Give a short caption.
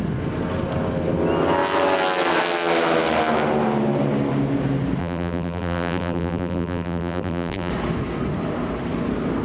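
Four North American Harvard trainers' Pratt & Whitney R-1340 nine-cylinder radial engines and propellers droning overhead in formation.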